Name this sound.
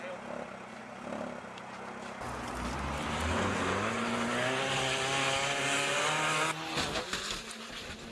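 car engine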